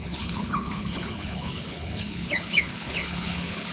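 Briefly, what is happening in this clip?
Domestic chickens clucking softly and making short calls while feeding, faint.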